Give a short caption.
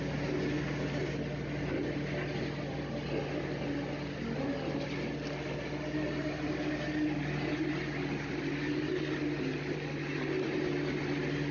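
Heavy machine's engine and hydraulics running at a steady, unchanging pitch while driving a hydraulic auger boring into rocky ground, with a few faint knocks.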